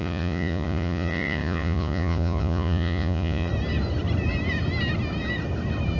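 Many birds calling at once, a dense chatter of short overlapping calls, over a steady low rumble.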